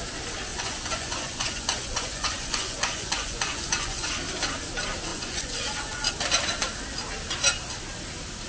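Two metal spatulas clicking and scraping on a teppanyaki steel griddle as egg fried rice is chopped and turned, in many quick irregular strikes over the steady sizzle of food frying on the hot plate.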